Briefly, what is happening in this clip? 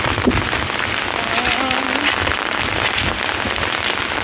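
Heavy rain falling.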